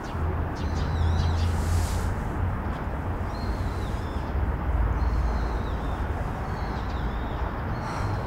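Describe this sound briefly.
Outdoor ambience.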